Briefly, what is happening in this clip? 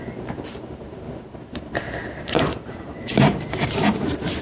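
Close handling noise against the microphone: scattered light clicks and brief rustles as fingers touch and shift the recording phone.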